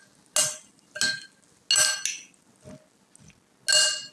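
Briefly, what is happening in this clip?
Metal spoon and fork clinking against a ceramic salad bowl while tossing a salad: about a dozen sharp clinks, each with a brief ring, at a fairly even pace.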